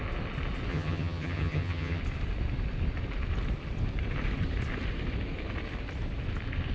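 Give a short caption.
Mountain bike rolling fast down a gravel road: tyres crunching and crackling over loose stones, with the bike rattling and wind buffeting the action-camera microphone.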